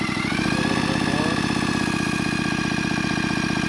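Power tool on the flywheel nut spinning the crankshaft of a Stihl TS 420 two-stroke with the spark plug out: a steady motor whine over a fast, even pulsing as the engine turns over. The whine rises slightly about half a second in, then holds. This is a motored break-in of the new crank bearings, seals, piston and rings, which the owner judges to be running smoothly.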